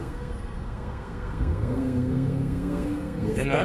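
Street traffic with a car engine accelerating: its low note rises about one and a half seconds in, then holds steady for a second or two. A man says "da" near the end.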